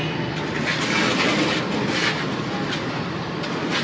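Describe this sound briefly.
Ribbon mixer running, its steel outer and inner spiral ribbons churning lumpy powder in the trough, with a steady mechanical clatter and rumble.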